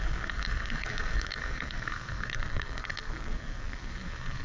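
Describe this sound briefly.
Raindrops ticking irregularly on the camera over the steady low rumble of a ride along a rain-soaked street.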